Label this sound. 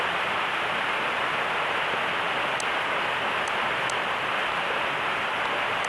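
mouse click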